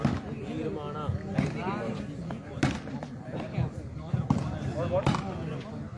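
A volleyball struck by players' hands during a rally: four sharp slaps a second or more apart, with a weaker one among them, over faint voices.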